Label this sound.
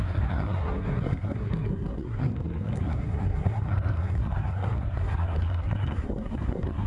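jet engine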